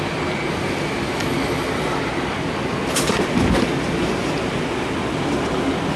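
A steady background hum, broken about three seconds in by a quick cluster of knocks and a dull thud as a cat jumps up and lands on the upholstered sofa back.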